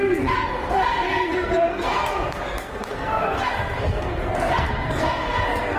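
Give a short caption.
Basketball game in a gymnasium: a ball dribbling on the hardwood court amid many spectators' voices echoing in the hall.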